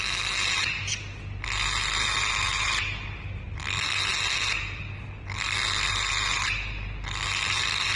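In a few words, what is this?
parrot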